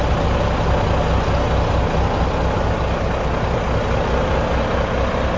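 Volvo B11R coach's 11-litre straight-six diesel engine idling steadily, heard close to its exhaust tips: an even low throb with no revving.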